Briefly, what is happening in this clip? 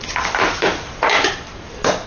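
Scissors snipping and cutting at the wrapping of a cylindrical cardboard motor box, with crinkling and tearing and a string of irregular short clicks from the blades.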